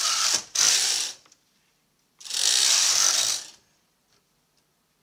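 Brother KH260 knitting machine carriage pushed across the needle bed in three passes, the first two back to back and the third about a second later. It is knitting short rows for an earflap, one row at a time. Faint ticks follow in the quieter last part.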